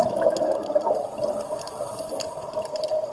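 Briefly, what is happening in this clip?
Scuba diver breathing through a regulator underwater.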